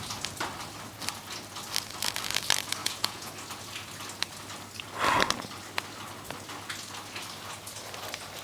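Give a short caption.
Graphite pencil lead arcing and burning between jumper-lead clamps on a high current of about 180 A, giving a dense, irregular crackling and sizzling with a few louder bursts, as the lead breaks down in the air.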